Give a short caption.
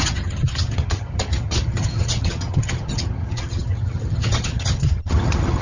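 Cat's paws and claws patting and scratching on a mat during play, in quick irregular light taps.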